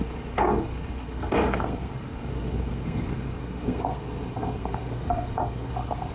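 Two sharp knocks about a second apart as a foot switch is set onto the surgical microscope stand's base, followed by a run of small light clicks and clinks as its cords and plugs are hung on the stand's hangers.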